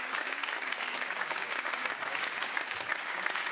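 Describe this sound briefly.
Theatre audience applauding, a dense, steady clapping that holds at the same level throughout.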